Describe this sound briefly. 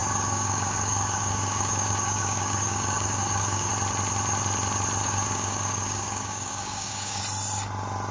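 Small brass twin-cylinder oscillating steam engine running smoothly.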